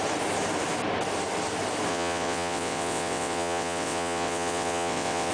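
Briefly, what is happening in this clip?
Spray nozzle hissing steadily as it jets rinse water over a small wooden fishing lure during spray chroming.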